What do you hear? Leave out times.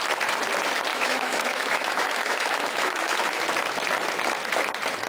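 Crowd applauding.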